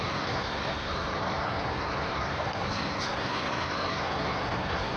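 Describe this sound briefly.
Small lake waves lapping against shoreline stones: a steady watery wash with occasional light splashes.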